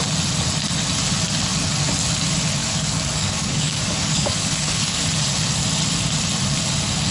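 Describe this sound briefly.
Pork belly pieces with garlic and onion frying in oil in a pan: a steady sizzle, with a few light clicks of a spatula moving the meat. A low steady hum runs underneath.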